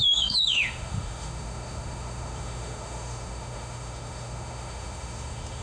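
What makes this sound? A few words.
meadowlark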